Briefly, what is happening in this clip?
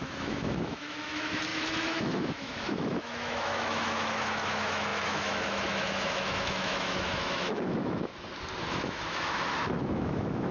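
Wind rushing over the microphone of a camera on a moving bicycle, mixed with traffic from the road alongside.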